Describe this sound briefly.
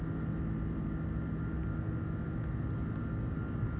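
Airbus A330-300's twin turbofan engines at takeoff thrust, heard from inside the cabin over the wing during liftoff and the initial climb: a loud, steady roar with a low hum and a few held tones.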